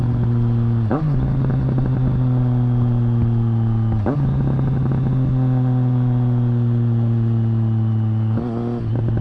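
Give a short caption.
2024 Triumph Street Triple RS's 765 cc inline-three running through a Zard titanium exhaust under way: it pulls up through several quick upshifts, each with a brief break in the note.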